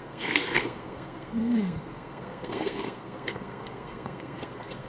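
Close, soft eating sounds of a person taking in a mouthful of soft steamed rice rolls: two short breathy slurping noises, with a brief low 'mmm' of enjoyment falling in pitch between them.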